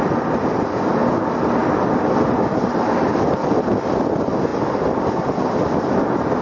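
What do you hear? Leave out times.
Steady tyre and wind noise of a car driving at highway speed, an even rushing sound with no breaks.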